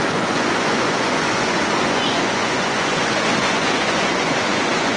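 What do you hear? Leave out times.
A river in flood.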